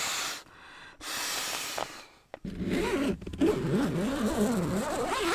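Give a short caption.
Camping pillow being blown up by mouth.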